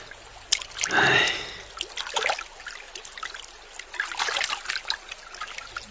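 Light trickling and dripping water around a wooden oar as a rowboat moves, in many small splashes. A short breathy vocal sound comes about a second in.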